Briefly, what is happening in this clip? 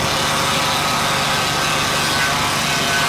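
Hydraulically powered sawmill running, its 27-horsepower hydraulic power unit's engine driving the main and secondary saw blades: a loud, steady mechanical din.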